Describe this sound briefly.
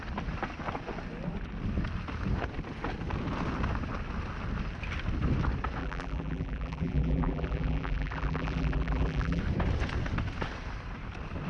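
Wind buffeting an action camera's microphone, with a continuous low rumble and frequent knocks and rattles from moving fast over a dirt singletrack.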